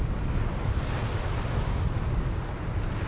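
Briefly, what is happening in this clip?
Sea waves washing and breaking over shoreline rocks.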